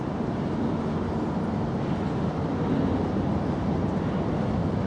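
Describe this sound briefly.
Steady low rumbling background noise of the outdoors, with no distinct events.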